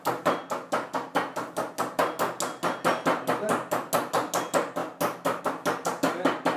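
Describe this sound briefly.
Meat mallet pounding a raw chicken breast flat on a wooden chopping board.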